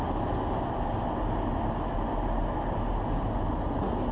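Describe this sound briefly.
Steady road and engine rumble of a car driving along a highway, heard from inside the cabin.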